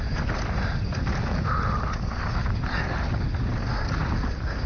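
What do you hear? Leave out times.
Wind buffeting the microphone of an onboard camera on a fast mountain-bike enduro descent, a steady rushing noise. Many short knocks and rattles from the bike and tyres on the rough trail run through it.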